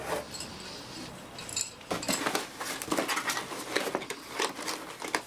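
Rummaging and handling of things by the bed: rustling with a quick string of small clicks, scrapes and light knocks, busiest in the second half.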